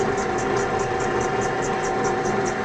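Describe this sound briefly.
Drill press running at its slowest speed, drilling a small pilot hole into a flintlock barrel: a steady motor and spindle hum with an even pulsing.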